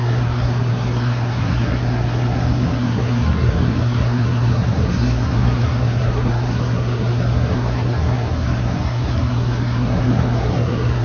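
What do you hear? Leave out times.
Steady low machine hum with an even rushing noise over it, unchanging throughout.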